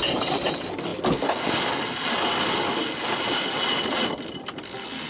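Sailboat cockpit sheet winch clicking and buzzing as its ratchet pawls turn while the headsail sheet is hauled in fast straight after a tack. A few separate clicks come first, then a quick continuous buzz of clicks from about one and a half seconds in, fading near the end.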